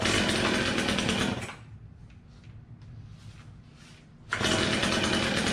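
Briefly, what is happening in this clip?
Stihl two-stroke chainsaw being pull-started: a few quick starter-cord pulls.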